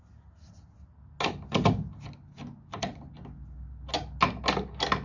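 Hand tool clicking and tapping against the metal studs and nuts of a terminal strip, an irregular run of sharp clicks starting about a second in.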